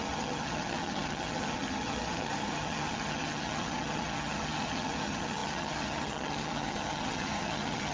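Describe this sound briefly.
Diesel engines of a CAT 312 excavator and a dump truck running steadily while the excavator loads soil.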